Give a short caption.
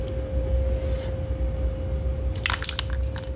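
Aerosol can of self-etching primer spraying onto a mower deck in a series of short hissing squirts, one after another.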